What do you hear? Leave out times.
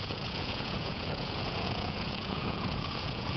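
Engines of several demolition derby cars running at once in the arena, a steady loud mix with faint voices of spectators under it.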